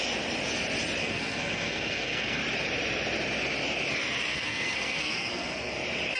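Heavy trucks and buses passing on a wet motorway: a steady rush of engine and tyre noise. Near the end comes one short, loud pitched blast.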